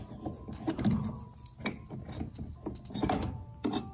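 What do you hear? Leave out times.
Screwdriver backing out the screw that holds a furnace's air pressure switch: a run of small irregular metal clicks and scrapes as the blade turns and slips in the screw head.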